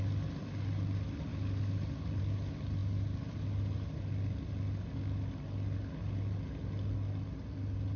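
Avro Lancaster's four Rolls-Royce Merlin V12 engines running as the bomber taxis away: a loud, deep drone that pulses about twice a second.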